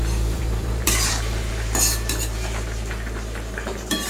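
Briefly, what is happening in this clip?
Slotted metal spatula scraping and clinking against a metal kadai as a pumpkin and potato curry is stirred.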